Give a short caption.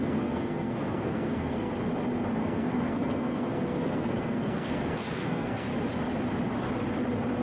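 Steady machinery noise from a steel-drum painting line, a constant humming drone.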